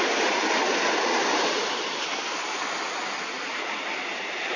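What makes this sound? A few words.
ocean waves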